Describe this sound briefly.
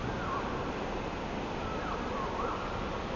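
Steady rush of flowing creek water.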